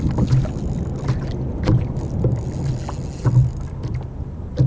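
Water lapping and slapping against a sit-on-top kayak's hull, with a few sharp knocks, the loudest about two seconds in, again around three and a half seconds, and just before the end.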